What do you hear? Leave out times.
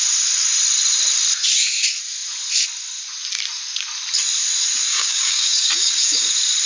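Insects chirring steadily.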